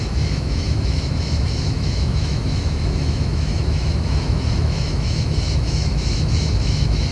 Mnt Gilloux, Marseille, France - Marseille - Petit matin au Roucas-Blanc
Marseille
Petit matin au Roucas blanc - ambiance estivale